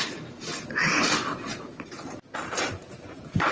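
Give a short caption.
A cat scrabbling with a feather wand toy on a wooden floor: irregular bursts of rattling and scraping as the toy's thin metal rod and line are dragged and knocked about.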